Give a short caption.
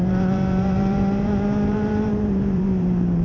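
Open-wheel formula race car's engine heard onboard at racing speed.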